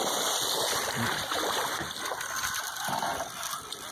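Water splashing and sloshing at the river surface beside the boat, loudest in the first second, with one sharp knock about two seconds in.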